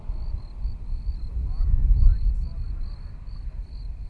The Pass
A popular hang out spot for locals within the area.
Santa Barbara County, California, United States, 28 October 2019, 05:57